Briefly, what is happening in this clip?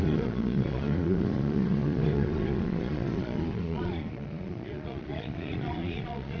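Dirt-track race cars running laps together, their engines a steady drone that swells and eases as the field goes around.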